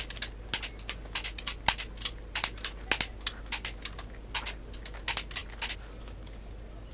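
Ratcheting torque wrench clicking as the crankshaft main bearing cap bolts of a Toyota 3T-GTE engine are tightened. The sharp clicks come several a second and stop about six seconds in.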